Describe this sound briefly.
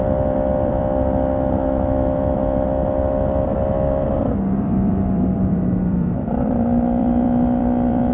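Honda CB125T's parallel-twin engine running under way, its note creeping slowly upward over wind rush.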